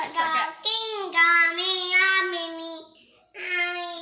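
A young child singing slow, drawn-out notes. A short break comes about three seconds in, then another long note begins.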